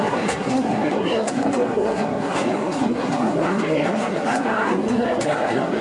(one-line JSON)
{"title": "Barra, Salvador - Bahia, Brazil - Festival de Artistas de Rua", "date": "2014-03-16 00:21:00", "description": "Caminhando pela orla da praia da Barra em Salvador, me deparo com vários artistas de rua tocando, cantando, brincando, atuando, recitando poesia. Esse era um quarteto de violino, viola, cello e violão. As pessoas ao redor começaram a cantar com os artistas de rua.\nGravado com um simples gravador de mão Sony ICD PX312", "latitude": "-13.01", "longitude": "-38.53", "altitude": "10", "timezone": "America/Bahia"}